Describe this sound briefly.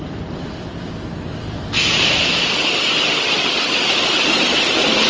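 High-pressure truck-wash wand spraying water.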